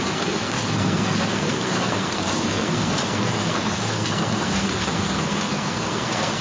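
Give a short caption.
Recorded gentle-rain ambience: a faint, steady hiss of falling rain, flecked with small drop sounds.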